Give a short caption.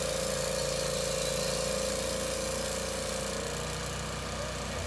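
Norwood HD36 portable sawmill's engine running steadily.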